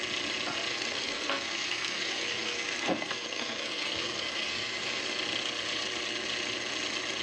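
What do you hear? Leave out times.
Motorized drain-cleaning machine running steadily, its cable turning and rattling in a grease-clogged drain line, with a steady motor hum and a few sharp clicks.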